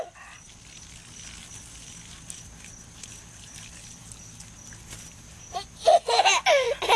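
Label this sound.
dog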